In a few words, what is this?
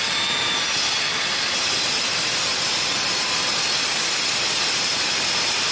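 mitre saw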